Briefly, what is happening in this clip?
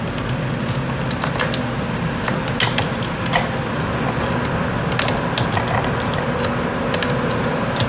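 Irregular small clicks and scrapes of a small screwdriver tip prying at a desoldered component on a circuit board, over a faint steady hum.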